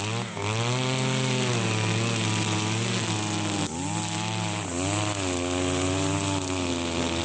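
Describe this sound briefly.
Husqvarna 542RBS backpack brush cutter's 42cc two-stroke engine running at full throttle with 2.2 mm nylon line. Its pitch dips and recovers again and again as the line bogs in thick, tall grass.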